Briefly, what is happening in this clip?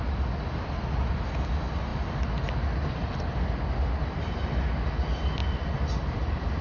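Diesel locomotives idling, a steady low rumble with a few faint clicks.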